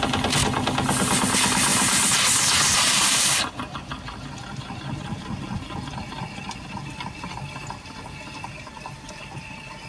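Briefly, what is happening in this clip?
Antique Schoenner toy steam engine with a vertical brass boiler running fast, a rapid, even chuffing of exhaust steam.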